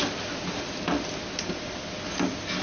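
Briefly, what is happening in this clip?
Scattered light ticks and taps, about half a dozen at uneven intervals, as a strip of copper foil tape is laid and pressed down by hand onto a Teflon-coated metal plate.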